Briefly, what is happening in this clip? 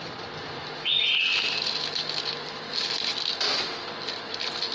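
Hands crumpling fresh lá giang leaves and dropping them into a glass pot of simmering chicken broth, with small crackles and a light hiss.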